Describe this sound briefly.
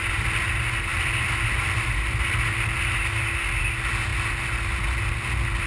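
50cc two-stroke motorbike engine with a manual gearbox, accelerating hard.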